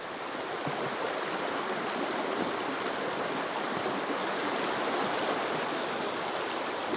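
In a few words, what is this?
stream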